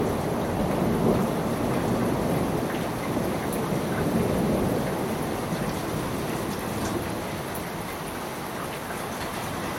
Soundscapes > Nature
Christmas Eve Thunderstorm
A truly magnificent thunderstorm descended upon our town on Christmas Eve last year; here is a small fragment of it.
field-recording, rain, thunderstorm